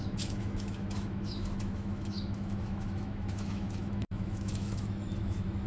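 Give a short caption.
Butter paper crinkling and rustling as fingers press it into an aluminium cake tin: a quick run of short, crisp crackles over a steady low hum. A few faint high chirps sound here and there.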